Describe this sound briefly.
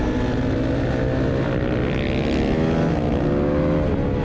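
Supermoto motorcycle engine revving hard and easing off over and over, its pitch climbing under acceleration and falling away under braking and downshifts.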